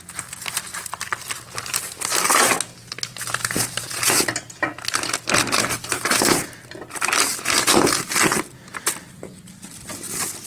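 Plastic wrapping crinkling and a small cardboard box being handled as a drill chuck is unpacked, in uneven bursts of rustling.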